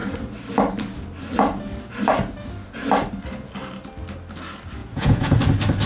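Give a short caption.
Kitchen knife slicing a peeled carrot on a wooden cutting board.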